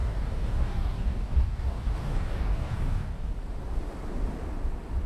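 Rough surf breaking and washing on a pebble shore in strong wind, with wind buffeting the microphone as a steady low rumble.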